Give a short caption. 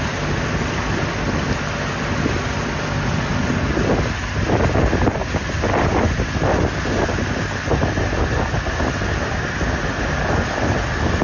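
Motorized outrigger boat (bangka) running steadily under way, its engine a constant drone under wind buffeting the microphone.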